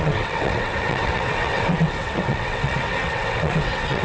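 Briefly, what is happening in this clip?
Chikuho Electric Railroad 3000-series electric train running between stations, heard from the driver's cab. A steady whine sits over the rumble of the wheels on the rails, with a few clacks at rail joints.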